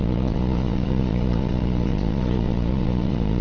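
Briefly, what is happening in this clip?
Steady low hum of a running motor in a small room, unchanging throughout.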